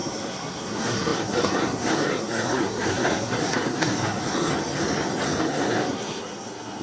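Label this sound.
blowtorch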